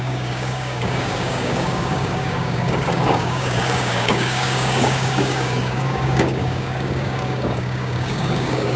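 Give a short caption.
Komatsu crawler bulldozer's diesel engine running steadily under work.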